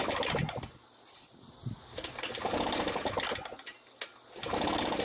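Recoil starter cord of a Shindaiwa EB803 backpack blower's two-stroke engine pulled three times, about a second each, each pull a fast rattling whirr as the engine spins over without firing. It is cranked for an ignition coil and spark plug check on an engine that won't start.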